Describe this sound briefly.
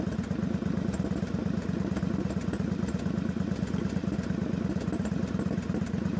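Motorcycle engine idling with a steady low pulse.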